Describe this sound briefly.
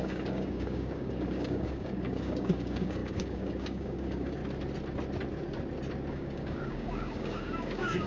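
Mercedes-Benz truck camper's engine running steadily while driving along a rough sandy track.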